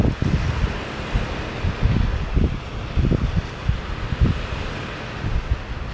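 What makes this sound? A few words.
wind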